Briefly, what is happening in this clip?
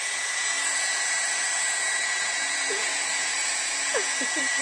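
Hand-held hair dryer blowing steadily into the valve of an inflatable pool to inflate it, a loud even rush of air with a thin steady whine.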